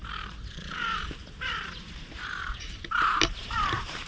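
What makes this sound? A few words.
animal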